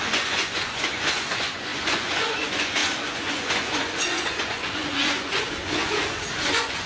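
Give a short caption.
Freight train cars, covered hoppers and boxcars, rolling past loudly and steadily, their wheels clicking rapidly over the rail joints.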